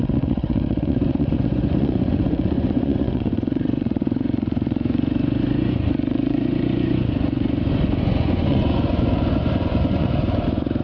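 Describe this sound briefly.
Off-road dirt bike engine running under way, heard close from the bike itself. The engine note is steady and loud, stepping up and down several times as the throttle changes.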